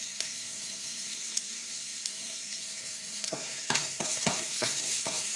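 Chopped onion and garlic sizzling in oil in a frying pan, a steady faint hiss. From about three and a half seconds in, a wooden spoon stirs them, knocking and scraping against the pan in quick strokes.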